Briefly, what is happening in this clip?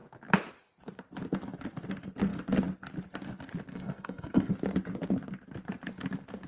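Glazed chicken drumettes tumbling and thudding inside a lidded plastic container as it is shaken to coat them.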